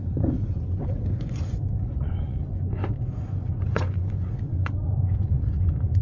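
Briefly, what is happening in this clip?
Black corrugated plastic drainage pipe being handled in a dirt trench.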